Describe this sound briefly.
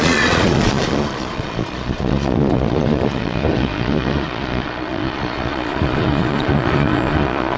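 Double-stack intermodal container train passing close at speed: a steady rush of wheels on rail with rapid clicking of wheels over rail joints.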